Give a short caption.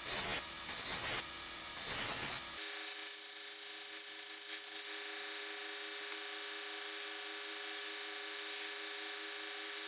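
Belt grinder running with a steel hook-knife blank, cut from an old planer blade, pressed to the belt: short repeated grinding strokes.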